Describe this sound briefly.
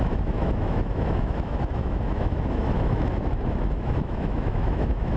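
Steady, loud rush of wind and road noise from a convertible cruising at highway speed with the top down, heaviest in the low rumble, with wind buffeting the microphone.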